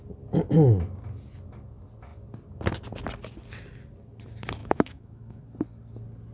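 Small sharp clicks and taps of plastic miniatures and their packaging being handled on a tabletop: a few around the middle, a quick group of three later on, and one more near the end. About half a second in, a brief low vocal 'mm' falling in pitch is the loudest sound.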